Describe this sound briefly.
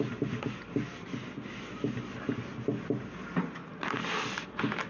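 Close handling noises: rubbing and scraping with many scattered small clicks and taps, and a couple of louder rustles.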